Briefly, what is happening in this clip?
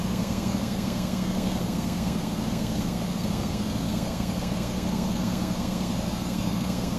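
Circular sawmill's engine running steadily.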